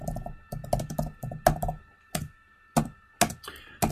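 Typing on a computer keyboard: a quick, irregular run of key clicks with a few sharper, louder strikes among them.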